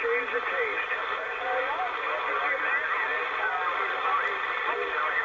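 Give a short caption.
Lower-sideband voice traffic on a President Lincoln II+ CB radio as it is tuned up through the channels. Several distant stations brought in by skip propagation talk over one another in a pileup, with steady static hiss under them and a narrow, tinny radio sound.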